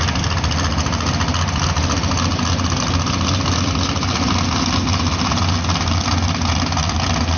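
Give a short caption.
A dirt drag race truck's exposed engine idling loudly and steadily with a deep rumble.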